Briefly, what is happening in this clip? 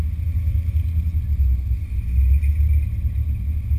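Classic car driving, heard from a hood-mounted microphone: a steady low rumble of engine and wind buffeting.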